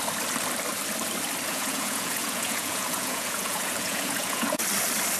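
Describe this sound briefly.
Shallow rocky stream running and splashing over stones, a steady rush.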